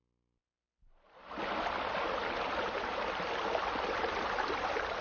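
Steady rush of running water that fades in after about a second of silence.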